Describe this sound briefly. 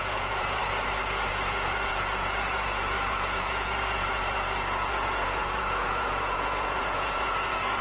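2013 Yamaha FZ8's inline-four engine idling steadily.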